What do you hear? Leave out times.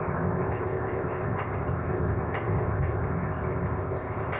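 A steady mechanical hum with a constant mid-pitched tone over a low rumble, with a few faint, short high chirps and ticks scattered through it.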